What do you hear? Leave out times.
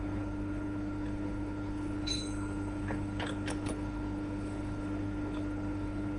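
Steel parts and clamps clinking now and then as they are handled and set up on a milling machine table, some clinks ringing briefly. Under them runs a steady electrical hum from the workshop machinery.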